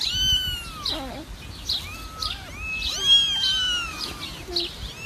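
Young kittens mewing over and over, a quick run of short, high calls that rise and fall in pitch.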